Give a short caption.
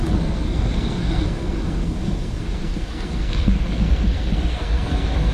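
Drift trike rolling downhill on wet asphalt at speed, its wheels making a steady low rumble mixed with wind buffeting the microphone.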